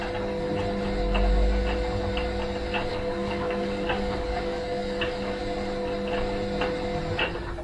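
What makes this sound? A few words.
washing machine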